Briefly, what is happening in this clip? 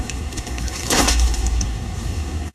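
Snap-off utility-knife blade cutting and shaving a hard bar of soap.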